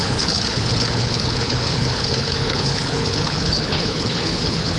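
Railway platform ambience: a steady hiss with light crackling on the microphone, under a faint low hum from an electric train still far off down the line.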